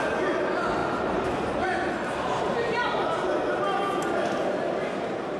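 Several people's voices shouting and talking over one another, echoing in a large hall, with a few faint knocks.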